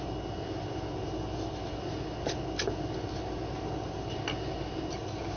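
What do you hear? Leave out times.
A folded cardstock sleeve being handled and set on a wooden tabletop.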